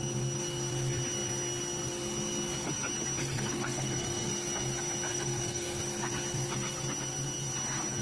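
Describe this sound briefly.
Greenworks pressure washer running steadily, its motor and pump giving a constant whine under the hiss of the high-pressure water jet spraying the truck's side panels.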